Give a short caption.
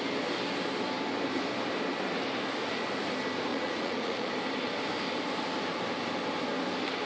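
UV coating line running steadily: a Roland Favorit coating machine and a UV drying tunnel with cooling fans and a conveyor belt, giving constant machine and fan noise with a faint high whine.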